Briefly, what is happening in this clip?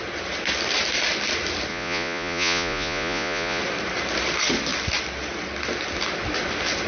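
Plastic bubble-wrap and a thin plastic bag crinkling and rustling as they are pulled off a DVD player by hand, with irregular sharp crackles over a steady hiss.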